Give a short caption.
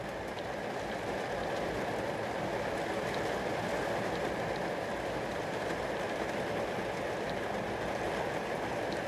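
Steady rain falling onto glass, an even, unbroken hiss.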